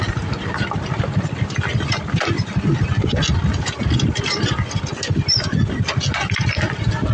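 Old motorcycle engine running with a fast, steady pulse, with irregular knocks and rattles as the bike goes over a rough stony track.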